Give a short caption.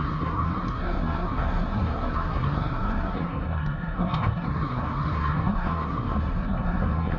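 Super Stock off-road race truck engine running hard at a steady pitch, with no big revs up or down.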